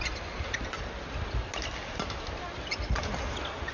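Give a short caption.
Badminton rackets hitting the shuttlecock in a fast doubles rally.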